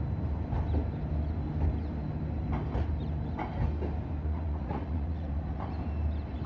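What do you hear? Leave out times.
Indian Railways passenger coaches rolling slowly past.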